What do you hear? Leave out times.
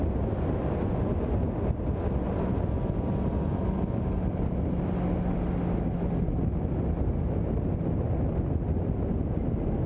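Motorcycle riding at steady cruising speed: a continuous rush of wind on the bike-mounted action camera's microphone mixed with the engine and road noise.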